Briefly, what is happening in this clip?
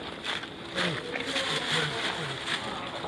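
Thin plastic carrier bag rustling and crinkling as goods are handled and bagged.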